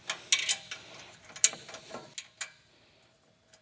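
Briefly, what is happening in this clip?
Metal clicks and clinks of a 10 mm box-end wrench working a nut off a tailgate table hinge bolt, held against a 4 mm Allen wrench.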